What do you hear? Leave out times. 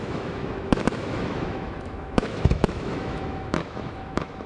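Fireworks display: aerial shells bursting in quick succession, a steady run of sharp bangs.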